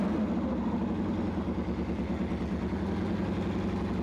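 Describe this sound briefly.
Victory V92C Deluxe's 1507 cc V-twin engine idling steadily.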